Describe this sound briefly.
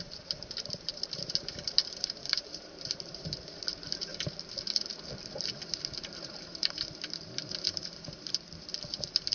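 Underwater ambience picked up by a submerged camera: a dense, continuous crackle of tiny clicks, with a faint steady hum beneath.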